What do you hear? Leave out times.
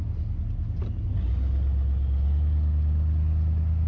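A 1957 Ford Thunderbird's V8 engine running while the car is driven, its note rising as it accelerates and falling back several times.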